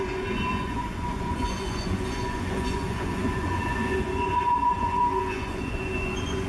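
Vintage passenger coaches rolling slowly past on steel rails, their wheels squealing in steady high tones over a low rumble, louder for a moment about halfway through.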